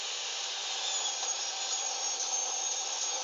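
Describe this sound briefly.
Maktec 2000-watt cut-off saw, fitted with a 7-inch 100-tooth aluminium-cutting blade, running at full speed and cutting through beef bone and meat: a loud, steady machine noise.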